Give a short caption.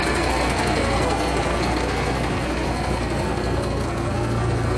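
Mercedes Axor skip truck's diesel engine idling steadily.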